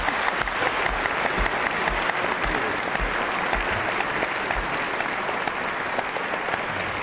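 A large audience applauding steadily, many hands clapping at once, greeting a speaker as he comes up to the lectern.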